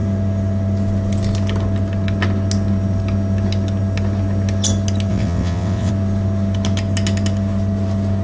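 Metal spoon stirring instant yeast into milk in a ceramic mug: light, scattered clinks and taps of the spoon on the cup, with a sharper tap about five seconds in and a quick run of taps about seven seconds in. A steady low hum runs underneath.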